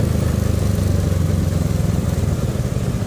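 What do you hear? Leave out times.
Motorcycle engine running under way at road speed.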